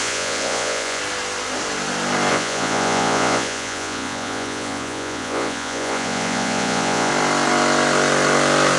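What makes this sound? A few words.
sprayer pump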